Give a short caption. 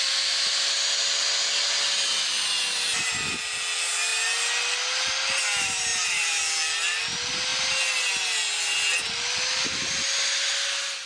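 Angle grinder with a sanding disc shaping a wooden knife handle: the motor whines and its pitch wavers up and down as the disc works the wood.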